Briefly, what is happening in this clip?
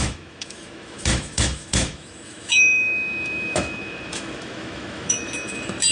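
A 49 mm slide-hammer fork seal driver sliding down a Harley-Davidson fork tube and striking, metal on metal, to drive the fork seal into the slider: about nine sharp knocks in quick groups of two or three.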